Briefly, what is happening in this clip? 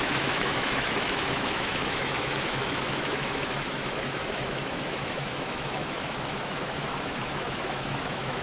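Steady rush of a small rocky forest creek running over stones.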